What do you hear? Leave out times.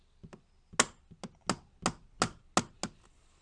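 Small soft-faced glazing hammer tapping an aluminium window's glazing bead so it clips in at the back.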